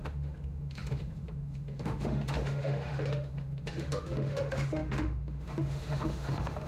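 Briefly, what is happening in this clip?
Tap water running into a stainless steel sink, with splashing and clatter as squid pieces are rinsed and turned by hand under the stream.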